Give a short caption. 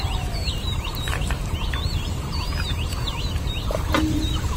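Small birds chirping and singing continuously.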